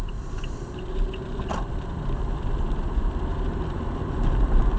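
Steady rumble of a car's engine and tyres heard from inside the cabin while driving at about 50 km/h, with a short click about one and a half seconds in.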